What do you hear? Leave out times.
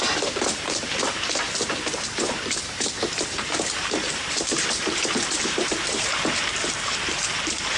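Footsteps of several people hurrying, a quick irregular patter of steps with no break.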